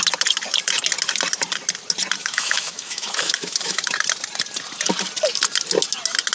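Close-up eating sounds of spicy instant noodles: quick, wet slurps and chewing smacks mixed with chopsticks clicking against plastic bowls, in a dense run of small clicks.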